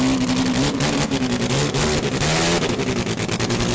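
OMC air-cooled rotary snowmobile engine running, its revs rising and falling unevenly.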